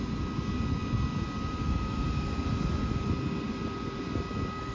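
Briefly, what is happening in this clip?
Boeing CH-47 Chinook's auxiliary power unit, a small gas turbine, running with the rotors still: a steady high whine over a low rumble.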